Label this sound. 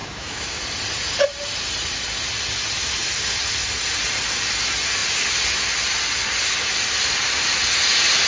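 steam locomotive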